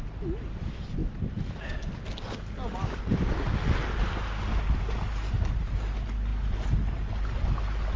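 Wind buffeting the microphone, with small waves lapping on a shingle shore and a dog wading and splashing in shallow sea water, the splashing picking up near the end.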